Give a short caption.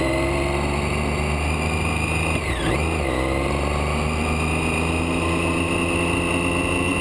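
Motorcycle engine idling steadily.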